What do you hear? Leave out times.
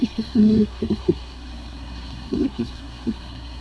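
Hard disk drive running.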